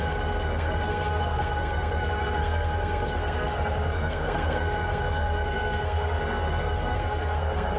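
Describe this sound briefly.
EMD GP40-type diesel locomotives passing slowly at a grade crossing, their engines giving a deep, steady throb.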